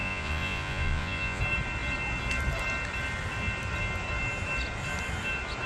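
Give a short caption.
Union Pacific manifest freight cars rolling past: a steady low rumble of wheels on rail, with a steady high whine held over it and a few faint clicks.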